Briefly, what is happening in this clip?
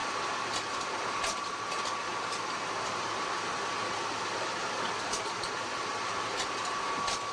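Desktop photocopier running a copy job: a steady mechanical whir with a thin, steady high whine and scattered light clicks as sheets feed through.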